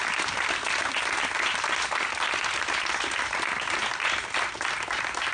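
Audience applauding: a dense, even patter of many hands clapping.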